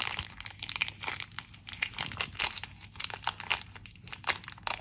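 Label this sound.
plastic wrapper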